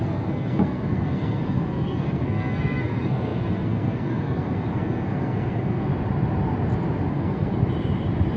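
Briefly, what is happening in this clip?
Steady urban background noise: the low rumble of city traffic below, with no distinct event standing out.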